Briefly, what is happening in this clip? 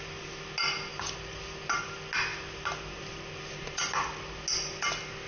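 A spoon clinking and scraping against a stainless steel bowl while mixing spiced raw chicken pieces, about a dozen sharp clinks at irregular intervals, each ringing briefly. A faint steady hum runs underneath.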